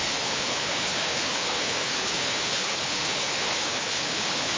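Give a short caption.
Waterfall.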